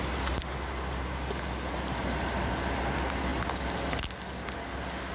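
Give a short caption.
Road traffic at low speed: vehicle engines running with a steady low hum and scattered light clicks.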